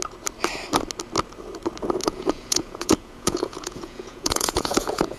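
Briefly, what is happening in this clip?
Handling noise as the camera is moved and set back in place: irregular clicks, knocks and rustles against the microphone.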